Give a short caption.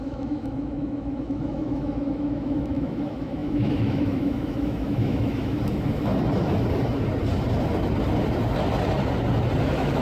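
Meitetsu 300 series electric train pulling into an underground station platform.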